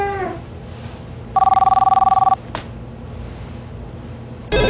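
Telephone ringing tone heard from the phone: one trilling two-tone ring about a second long, after a short keypad beep right at the start. A louder steady sound of several held tones starts near the end.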